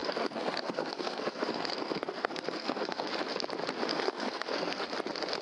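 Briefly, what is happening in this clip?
Many fireworks going off at once across a town, their pops and crackles blurring into a continuous crackling, with sharper single bangs standing out now and then.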